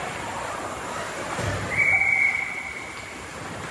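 Ice hockey referee's whistle, one steady high blast of about a second, about two seconds in, stopping play, over the general noise of the rink.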